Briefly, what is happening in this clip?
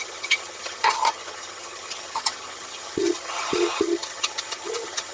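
Julienned carrot and daikon peel stir-frying in a frying pan.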